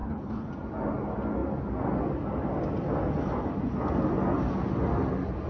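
Airbus A330-300 airliner's twin jet engines at climb-out thrust, passing overhead: a loud, steady, rough roar, strongest in the low end.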